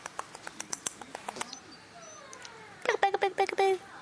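A person making playful mouth noises at a baby: a quick run of sharp tongue clicks, then a loud string of short, high squeaky voice sounds over the last second.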